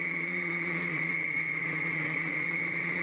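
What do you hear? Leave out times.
Quadcopter's four electric motors and propellers heard from a camera mounted on its own frame: a steady buzzing drone with a high whine, its low tones wavering up and down as the throttle changes.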